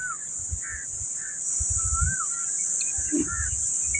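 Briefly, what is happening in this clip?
Repeated short bird calls over a steady high-pitched buzz.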